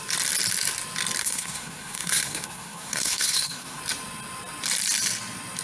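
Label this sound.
plastic beads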